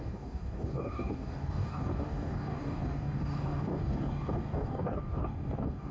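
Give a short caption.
Crawler bulldozer's diesel engine running under load as it pushes earth, with frequent clanks and knocks from the machine.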